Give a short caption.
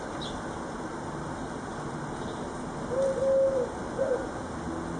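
A pigeon cooing.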